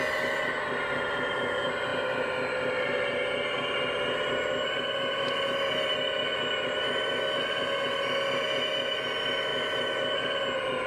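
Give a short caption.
Hydraulic pump of an RC scale hydraulic excavator modelled on a Hitachi Zaxis 330, whining steadily as it drives the boom, bucket and swing.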